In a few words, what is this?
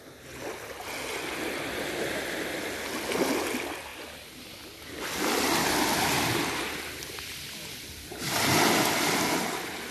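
sea waves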